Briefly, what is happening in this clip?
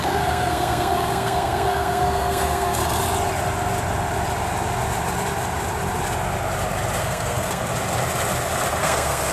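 Sugarcane harvester running as it cuts through standing cane: steady engine and machinery noise with a faint whine, and an occasional sharp knock.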